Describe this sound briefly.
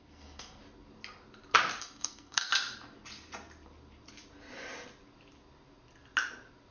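Hard crawfish shells cracking and snapping at irregular intervals as they are broken open and peeled by hand, with a few longer wet sucking and eating sounds between the cracks.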